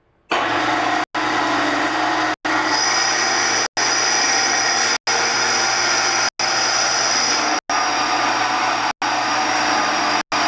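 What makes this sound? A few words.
grinding mill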